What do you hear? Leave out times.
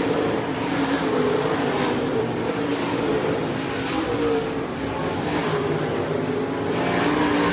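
A field of dirt-track race cars running hard around a dirt oval, their engines at full throttle. The sound rises and fades again and again as car after car passes close by.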